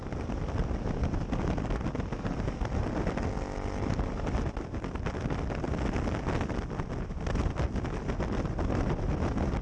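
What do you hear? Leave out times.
Heavy wind buffeting the microphone of a camera on a motorcycle at road speed, with the bike's engine running underneath.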